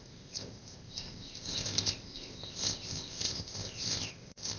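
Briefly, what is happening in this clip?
Birds chirping and tweeting repeatedly over a low steady hum.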